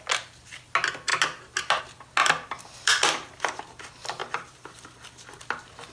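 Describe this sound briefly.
Irregular clicks, taps and clatters of a screwdriver and plastic housing parts while a 33cc chainsaw's top cover is unscrewed and lifted off on a metal workbench.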